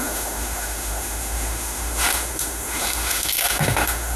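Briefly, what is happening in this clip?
Metal cookware and utensils clinking.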